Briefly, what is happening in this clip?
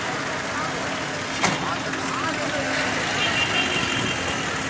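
Street noise: voices of a crowd talking over road traffic.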